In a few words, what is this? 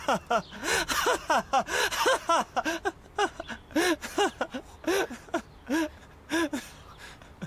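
voices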